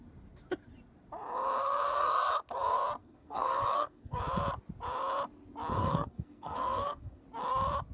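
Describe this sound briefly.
Barred Rock hen calling loudly and insistently.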